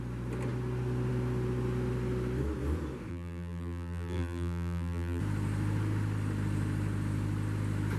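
The Kubota engine of a 2014 Princeton PB50 piggyback forklift running steadily. About two and a half seconds in, its pitch dips briefly and recovers, then holds steady again.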